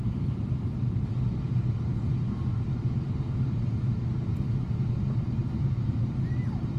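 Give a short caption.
Steady low roar of cabin noise inside a Boeing 777-200 in flight: engine drone and rushing air heard through the fuselage.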